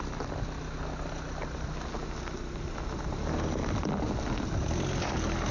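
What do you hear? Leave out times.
Skoda SUV driving slowly over gravel, its engine running with a low hum and its tyres crackling on the stones. It grows louder as it comes close.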